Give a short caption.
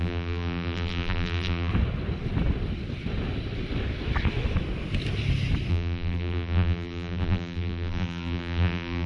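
Wind buffeting the microphone of a road bike rider at about 20 to 30 km/h, over a steady rumble of tyres on asphalt, with scattered light clicks.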